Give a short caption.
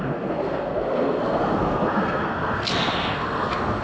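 Seawater splashing and rushing around a mouth-mounted action camera as a bodyboarder paddles out.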